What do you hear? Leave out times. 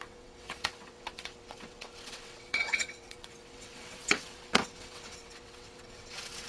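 Small metal parts of a Rochester B carburetor clicking and clinking as the accelerator pump check-ball retainer T and its spring are worked into the casting by hand with a small screwdriver.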